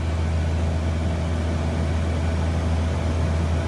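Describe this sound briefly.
Steady, loud drone of a light aircraft's engine and propeller.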